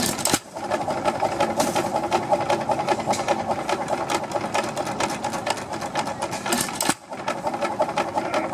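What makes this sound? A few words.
stationary engine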